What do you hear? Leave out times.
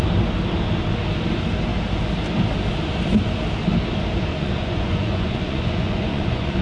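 Steady car running noise heard from inside the cabin while driving: low engine and tyre rumble with road hiss. A few brief clicks.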